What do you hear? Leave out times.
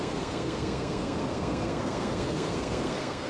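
Rough surf breaking and washing up a beach, with wind noise on the microphone.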